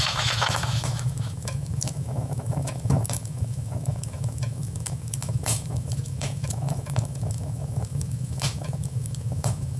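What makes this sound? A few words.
fire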